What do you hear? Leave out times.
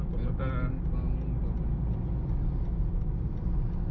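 A car alarm warbling.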